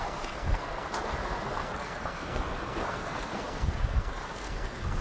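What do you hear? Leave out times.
Wind buffeting a chest-mounted camera's microphone: a steady rushing noise with irregular low gusts.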